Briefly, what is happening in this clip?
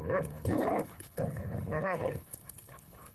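Dogs vocalizing in play, with growly barks and whines in several bursts.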